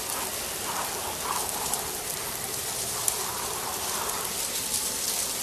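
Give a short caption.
Steady rain-like hiss of background noise, with a few faint murmurs.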